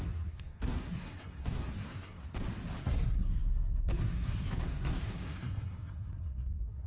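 Film gunshots from a handgun and an AR-15-style rifle, about one shot a second, each with a long ringing tail. A deep boom about three seconds in is the loudest moment, and the shots give way to a low rumble over the last few seconds.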